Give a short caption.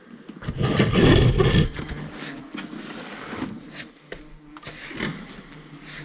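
Irregular knocks, scrapes and rustling from equipment being handled and shifted against wooden attic beams, with the rustle of a protective suit as someone crawls and moves about in a cramped space.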